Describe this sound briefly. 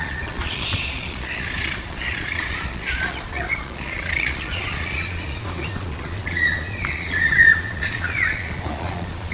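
Forest birds singing: short chirps and whistles that come in spells.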